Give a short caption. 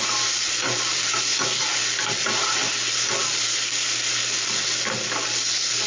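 Chicken and vegetables sizzling in a hot wok while a wooden spoon stirs them.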